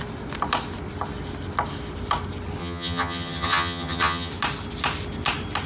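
A dark blue drawing crayon making quick short strokes on paper: faint, irregular scratches and taps, about two a second.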